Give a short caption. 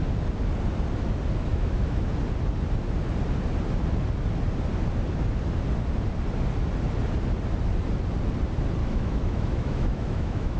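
Steady, loud rushing noise, heaviest in the low range, with no distinct events.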